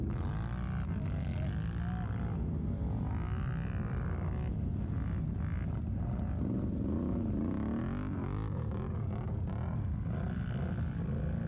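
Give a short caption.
ATV engines revving, their pitch rising and falling again and again.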